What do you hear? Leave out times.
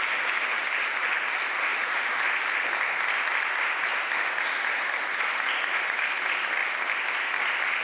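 Audience applauding steadily for the whole stretch: a long, unbroken round of clapping at the close of a concert.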